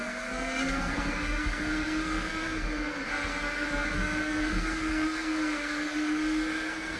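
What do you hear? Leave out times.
Go-kart motor running under the driver, its steady pitch rising as the kart speeds up and falling as it slows for corners.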